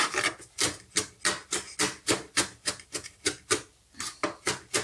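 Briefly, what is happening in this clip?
Chef's knife rapidly chopping on a plastic cutting board, mincing fresh chillies.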